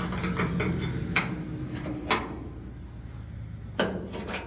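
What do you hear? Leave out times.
Hand tools knocking and clinking against the steel underbody of a 1967-69 Camaro, about five sharp metal knocks spread out over a low steady background.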